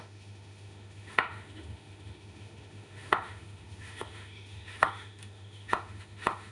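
Kitchen knife thinly slicing garlic cloves on a cutting board: separate sharp chops at uneven intervals, about eight in all.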